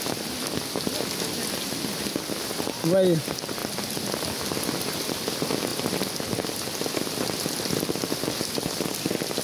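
Heavy rain falling steadily, with many individual drops striking close by as sharp little ticks over an even hiss.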